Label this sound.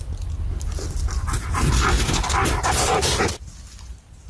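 dog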